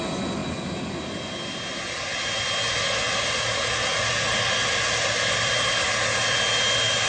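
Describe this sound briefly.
Steady jet aircraft noise on an airport apron, a hum with several held whining tones.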